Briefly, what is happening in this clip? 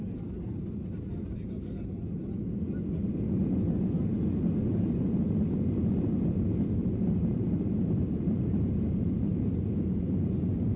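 Jet airliner's engines in reverse thrust during the landing roll, heard from inside the cabin.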